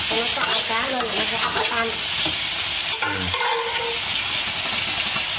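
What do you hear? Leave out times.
Pieces of climbing perch sizzling in hot oil with garlic and shallot in a non-stick wok, a steady hiss broken by frequent scrapes and taps of a spatula stirring and turning the fish against the pan. This is the searing stage before the fish is braised.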